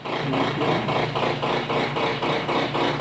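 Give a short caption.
Top-load washer of a stackable washer-dryer starts abruptly and runs with a loud, fast, rhythmic racket, a thrashing clatter. The noise comes from broken spot welds that let the transmission and motor assembly hang sideways and vibrate.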